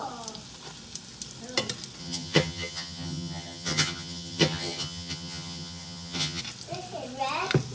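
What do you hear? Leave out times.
Lumpia frying in shallow oil in a stainless steel skillet, sizzling, while metal tongs click and scrape against the pan as the rolls are turned over, with sharp clicks scattered throughout.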